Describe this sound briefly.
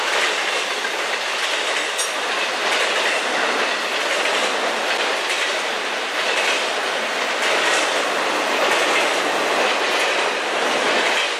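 Double-stack container train's well cars rolling past, a steady loud rush of steel wheels on rail with repeated clicks as the wheels cross rail joints.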